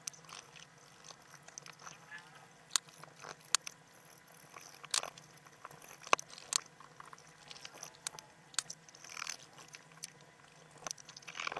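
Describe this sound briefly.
Polishing paste being rubbed over a metal coin with a cloth-wrapped polishing stick on a wooden table.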